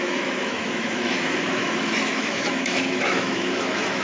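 A spoon and spatula scraping whipped coffee foam out of a plastic bowl into a glass, with two light clinks about three seconds in, over a steady background hum.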